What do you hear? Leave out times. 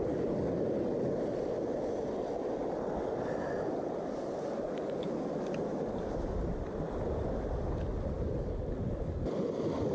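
Wind buffeting the microphone over the steady wash of small waves breaking on a rocky shoreline.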